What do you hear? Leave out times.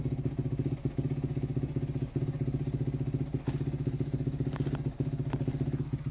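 A 2004 Honda CRF250R's single-cylinder four-stroke engine being kick-started.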